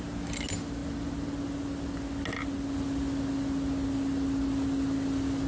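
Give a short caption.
A few sharp clicks over a steady low hum: a single click.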